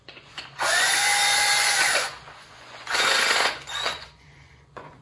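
Power drill driving a screw to fix the head onto a taxidermy manikin. One run of about a second and a half, its motor whine rising as it starts and dropping as it stops, then a shorter run a moment later.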